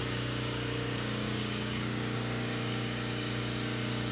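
Ship's air compressor running steadily: a constant low machine hum with a hiss over it. Its unloader valve diaphragm is worn and leaking, which makes the compressor slow to charge the air bottles.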